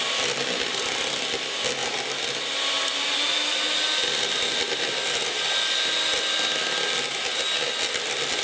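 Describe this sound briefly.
Gorenje MGA M202 electric hand mixer from the 1980s running with its beaters whipping cream in a plastic bowl: a steady motor whine over the churning and ticking of the beaters in the cream and against the bowl.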